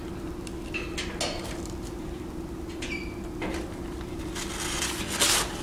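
African grey parrot rummaging and chewing among newspaper and cardboard at the bottom of its cage: scattered scratches, rustles and small clicks, busier and louder near the end, with a couple of brief high squeaky notes, over a steady low hum.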